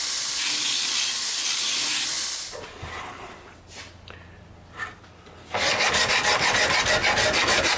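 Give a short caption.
Steel blade pressed against a running belt grinder set up as a surface grinder.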